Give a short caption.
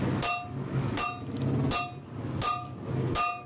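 Hammers striking a red-hot steel blade, forged from a leaf spring, on an anvil.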